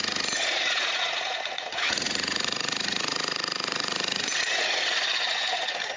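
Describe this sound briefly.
A 2200-watt Xtreme Power electric demolition hammer (jackhammer) pounds a chisel bit into a concrete slab, breaking it up. It runs continuously.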